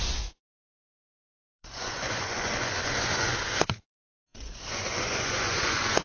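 Knife slicing through a block of kinetic sand: two steady gritty hissing slices, each ending in a sharp click, with silent gaps between clips. It opens with the last moment of a crumbly sand squeeze.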